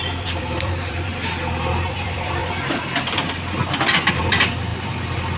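JCB 3DX backhoe loader's diesel engine running steadily while it works the backhoe, with a cluster of short sharp knocks about four seconds in.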